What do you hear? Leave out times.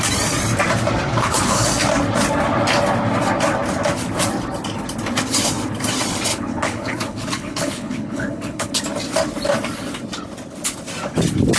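Scattered clicks, taps and light clatter as a glazed window sash is handled and its frame taken apart by hand, with metal frame parts and glass knocking on a cardboard-covered table.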